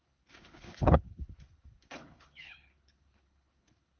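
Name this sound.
bird wings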